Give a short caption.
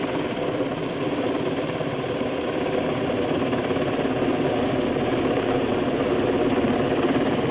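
UH-60 Black Hawk helicopter overhead carrying a sling load, its rotor and twin turbine engines giving a loud, steady running sound with several pitched tones.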